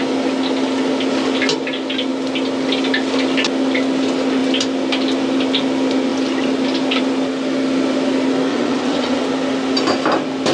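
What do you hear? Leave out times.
Busy stall-kitchen sound over a constant hum: a metal ladle clinking against a wok of oil in scattered light knocks.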